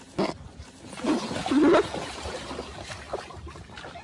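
A husky grunting: one short grunt about half a second in, then a longer, louder grumbling vocalisation from about one to two seconds in.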